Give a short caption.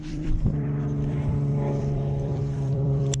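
An engine running with a steady drone.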